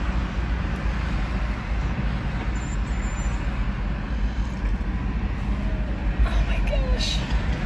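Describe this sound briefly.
Steady traffic rumble from a multi-lane road.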